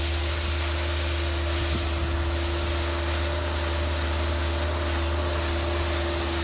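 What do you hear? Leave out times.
Bobcat skid-steer loader running steadily with a steady whine, its rotary broom attachment sweeping and throwing snow with a constant hiss.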